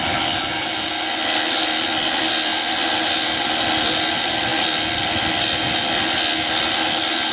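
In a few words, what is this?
motor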